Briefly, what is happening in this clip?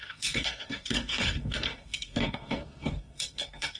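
Painted lamp arm rods clinking against one another and against a tall glass vase as they are dropped into it one by one: a string of irregular light clicks and taps.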